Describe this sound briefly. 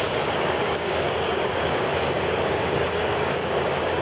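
Steady, loud rushing of air.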